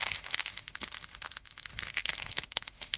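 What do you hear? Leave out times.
Plastic film crinkling and crackling close up as fingers twist and tuck its ends shut around a log of raw ground-chicken salami mixture. It is a steady run of small crackles with a couple of short pauses.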